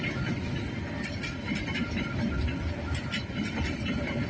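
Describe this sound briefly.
Freight train of container wagons rolling past close by: a steady low rumble of steel wheels on the rails, with frequent irregular clicks and clacks from the wheels.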